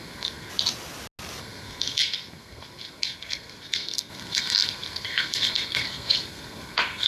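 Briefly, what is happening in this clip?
Scissors snipping through plastic shrink-wrap on a chocolate gift box.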